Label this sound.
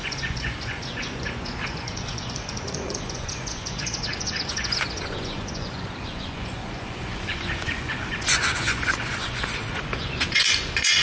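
gate latch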